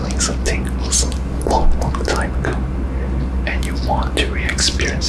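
Close-miked ASMR whispering: soft, breathy whispered sounds with sharp lip and mouth clicks, over a steady low hum.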